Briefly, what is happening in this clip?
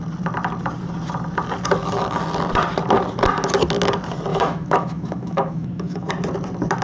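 Plastic marble-run track pieces being handled and snapped together: irregular clicks, taps and scrapes of hard plastic, some sharp and loud, over a faint steady low hum.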